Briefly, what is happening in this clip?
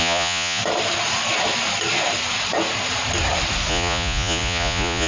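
Onion-tomato masala frying in oil in a metal kadhai with a steady sizzle.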